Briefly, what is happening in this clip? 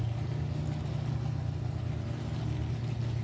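Chevy II Nova gasser drag car's engine running loud and steady at low revs as the car drives slowly.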